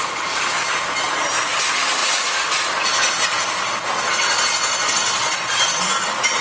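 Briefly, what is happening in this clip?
Hydraulic two-post parking lift lowering its platform: a steady hiss from the hydraulic unit, with occasional light metallic clinks.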